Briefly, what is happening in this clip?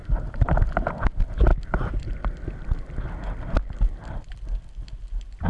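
Muffled underwater sound picked up by a submerged camera.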